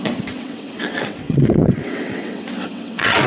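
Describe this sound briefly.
A mini basketball hits the wooden wardrobe doors and the backboard of a mini hoop with short thuds.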